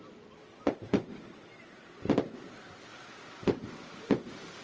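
Aerial firework shells bursting overhead: a series of sharp booms, some in quick pairs, each followed by a short echo.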